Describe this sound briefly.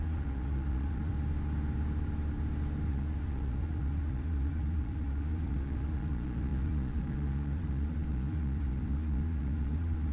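Piper PA-28-161's four-cylinder Lycoming engine and propeller droning steadily at cruise power inside the cockpit.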